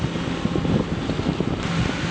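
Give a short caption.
Wind buffeting the microphone over the steady low hum of boat engines motoring past.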